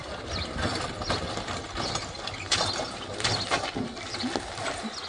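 Scattered clicks, knocks and crunches of a dirt motorcycle with its engine off, rolled and walked over stony ground.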